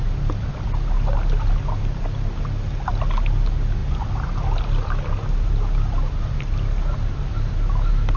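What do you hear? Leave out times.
Steady low hum with scattered short bird calls over it, and a faint steady high-pitched whine.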